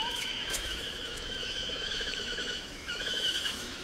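A long, pulsing trill of an animal call, which breaks off briefly about three seconds in and then resumes, with a few faint clicks.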